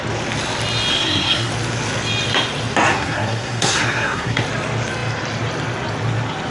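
Marinated chicken frying in oil in a pan, with a steady soft sizzle, as a spatula stirs it. A few sharp scrapes and taps of the spatula against the pan come around the middle.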